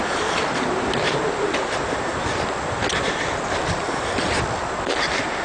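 Footsteps of a person walking over dry sandy ground and pine litter, with a few sharp clicks, the loudest near the end.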